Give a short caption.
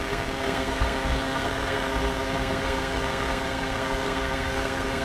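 An engine idling steadily, heard as a faint, even hum that does not change in pitch.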